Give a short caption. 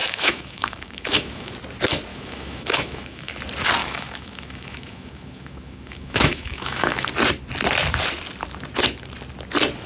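Hands squeezing and pressing glossy slime, making a run of irregular sharp pops and clicks.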